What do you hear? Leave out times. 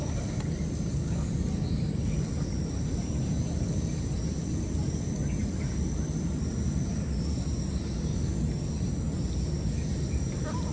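Steady outdoor background noise: a constant low rumble under a thin, high, continuous whine, with a few faint short calls scattered through.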